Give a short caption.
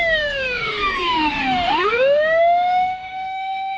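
Fire engine siren.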